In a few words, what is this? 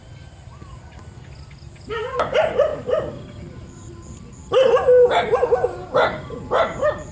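dog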